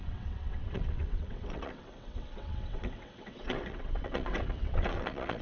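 Toyota 8FBMT30 electric forklift rolling over block paving toward the listener, with a mechanical rattling and clacking that grows busier and louder over the last two seconds as it comes close. A low rumble sits underneath.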